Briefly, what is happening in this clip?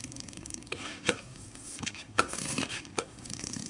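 Small model twin-cylinder double-acting steam engine running slowly on compressed air: irregular clicks and knocks from its moving parts, with a few short hisses of air, over a steady low hum.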